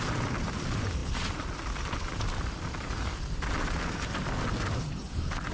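Mountain bike riding down a trail over slippery roots under fallen leaves: steady wind rumble on the microphone, with repeated knocks and rattles of the bike as it goes over the roots.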